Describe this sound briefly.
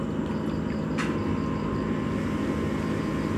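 A steady mechanical hum with hiss.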